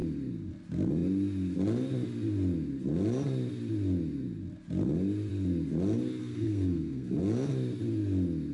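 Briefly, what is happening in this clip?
2016 Honda Civic's aftermarket catback exhaust as the engine is blipped over and over at standstill.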